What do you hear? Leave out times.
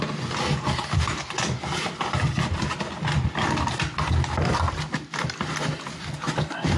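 Cardboard packaging being handled: sliding, scraping and rustling of cardboard with many short knocks as pieces are pulled out of a box.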